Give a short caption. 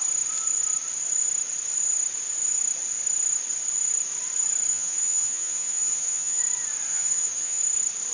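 Steady, high-pitched trill of an insect chorus, unbroken throughout.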